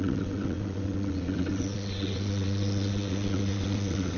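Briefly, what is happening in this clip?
Electric potter's wheel motor running with a steady low hum as the wheel spins under a tea bowl being thrown.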